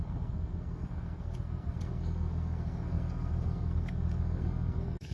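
A motor engine running steadily at idle, a low hum, with a few faint ticks over it; it cuts off abruptly near the end.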